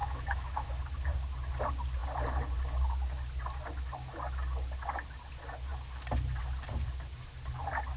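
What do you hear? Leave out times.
A sailboat under way in a breeze: a steady low rumble of wind on the microphone, with light irregular flapping and ticking sounds through it.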